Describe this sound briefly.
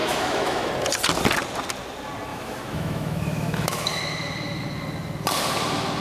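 Badminton rackets striking a shuttlecock during a rally, a few sharp smacks echoing in a large sports hall.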